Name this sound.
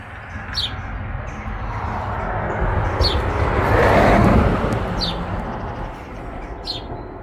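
bird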